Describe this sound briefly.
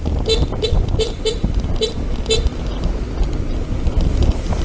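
Road and wind rumble from riding an electric scooter in traffic.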